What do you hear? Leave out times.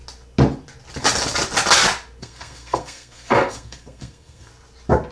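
A deck of oracle cards being shuffled by hand: short rushing riffles of cards, about four of them, among sharp slaps and taps of the cards.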